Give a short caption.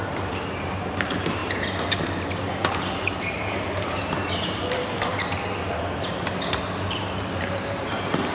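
Badminton rally: rackets strike the shuttlecock in sharp, irregular cracks, and shoes squeak briefly now and then on the court mat. A steady low hum runs underneath.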